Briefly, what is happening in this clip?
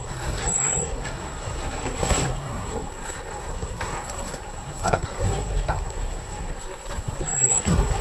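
1950s VW bus with its air-cooled flat-four engine running as it crawls along a rough dirt trail.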